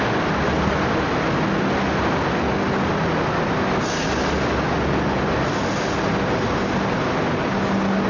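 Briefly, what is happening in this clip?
A moving vehicle running: a steady rumble and hiss under a low, even hum.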